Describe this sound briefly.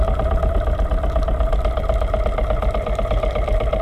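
Steady drone of a running motor engine heard underwater.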